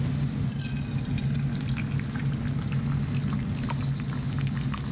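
An egg slipping from a glass bowl into hot oil in a frying pan, then sizzling, with scattered crackles and pops over a steady low hum.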